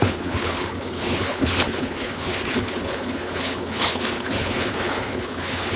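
Hands kneading bread dough on a countertop: faint, scattered soft pats and thuds as the dough is pressed and folded.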